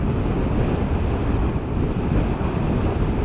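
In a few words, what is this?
wind noise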